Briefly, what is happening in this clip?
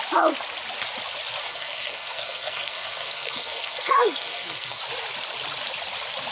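Shallow forest stream running over stones, a steady rush of water.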